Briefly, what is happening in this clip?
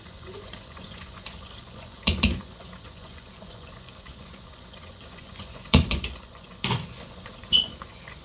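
Large pot of meat stew boiling on a gas stove, a steady bubbling hiss.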